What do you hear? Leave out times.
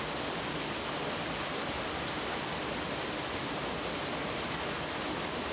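Mountain valley stream, its water rushing in a steady, unbroken hiss with no changes.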